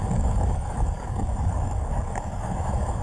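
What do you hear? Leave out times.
Skis sliding and carving over packed snow, with wind buffeting the microphone of a boot-mounted camera: a loud, steady low rumble and hiss that grows rougher and more uneven.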